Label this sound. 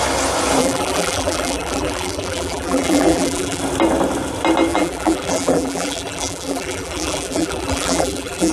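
frying onions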